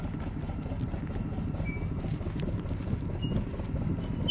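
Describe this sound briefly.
Locomotive moving slowly along the track, a steady low rumble of engine and wheels on rail.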